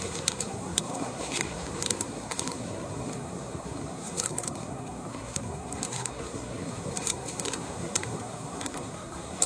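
Two cats eating dry cat food from plastic bowls: scattered, irregular small crunches and clicks as the kibble is chewed.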